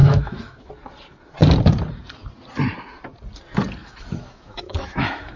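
Several heavy thumps as catfish are handled and dropped into a plastic barrel and against the aluminium boat's deck. The loudest comes about one and a half seconds in.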